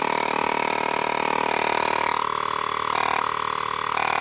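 A QCY portable cordless air pump's small electric compressor running with a steady, loud buzz.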